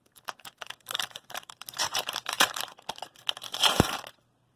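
Foil-lined hockey card pack wrapper being torn open and crinkled by hand: irregular crackling and tearing, with one sharp snap about four seconds in followed by a moment of quiet.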